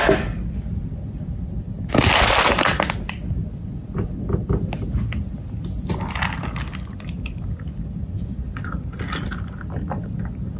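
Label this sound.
pouring drink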